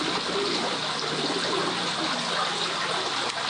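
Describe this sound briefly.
Running water, a steady rush and gurgle.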